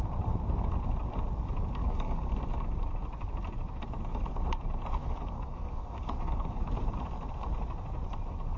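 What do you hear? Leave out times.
Golf cart driving along a gravel lane: a steady low rumble of tyres and motion, with frequent creaks and rattles from the cart's body.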